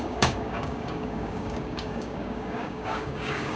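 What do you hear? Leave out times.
Plastic front bezel and lens of an Audi TT Mk1 instrument cluster being prised off its plastic housing by hand: plastic scraping and rubbing, with three sharp clicks of clips letting go.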